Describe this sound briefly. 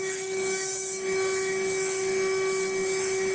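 CNC router cutting an aluminium amplifier top plate: very noisy, a steady tone from the spindle and drives over the hiss of a large dust collector and pumps.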